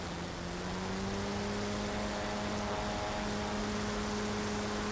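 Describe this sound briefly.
A radio-controlled model airplane's motor and propeller running steadily in flight, heard from the onboard camera with wind rushing over the microphone.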